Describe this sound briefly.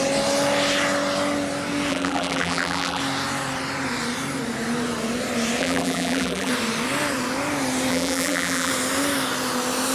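Pro Stock pulling tractor's turbocharged diesel engine running at full throttle during a pull, its pitch holding high and wavering up and down.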